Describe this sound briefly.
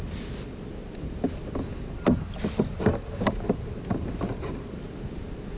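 Irregular handling noises as a small fish is unhooked in the lap on a kayak.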